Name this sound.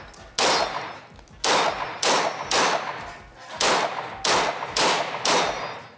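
pistol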